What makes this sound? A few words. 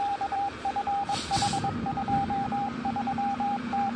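backup alarm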